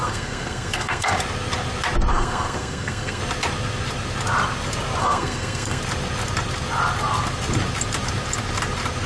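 Wrench work on the big battery-cable nut of a new starter solenoid on a Ford 7.3L Powerstroke diesel: scattered metallic clicks and knocks, the loudest a clunk about two seconds in, with soft scraping between them over a faint steady hum.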